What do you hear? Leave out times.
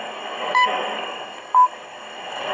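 Shortwave AM broadcast from Radio New Zealand International heard through a Sangean ATS-909X's speaker, with hiss and static that swell and fade.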